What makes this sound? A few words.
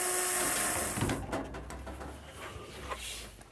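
power drill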